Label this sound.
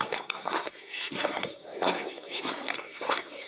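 footsteps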